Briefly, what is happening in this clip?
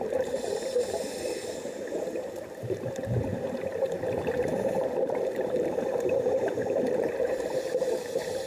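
Scuba regulator breathing heard underwater.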